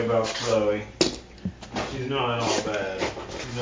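A person's voice talking, the words not made out, with one sharp click about a second in.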